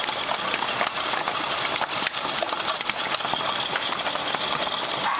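Heavy hail falling: a dense, steady clatter of many hailstones striking the ground and nearby surfaces.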